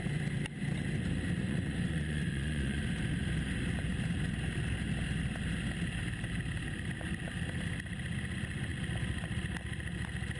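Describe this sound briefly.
KTM 950 Adventure S motorcycle's 942 cc V-twin engine running steadily under way on a gravel forest track, briefly easing off a few times.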